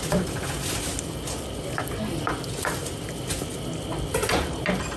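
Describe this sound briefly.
A black plastic spoon stirring a chunky beef stew in a metal skillet, scraping and knocking against the pan in irregular clicks.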